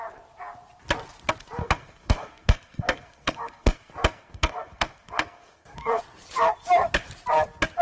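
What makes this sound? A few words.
dog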